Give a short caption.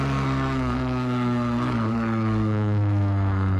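Honda Cub 90's small single-cylinder four-stroke engine running hard, heard from on board the bike.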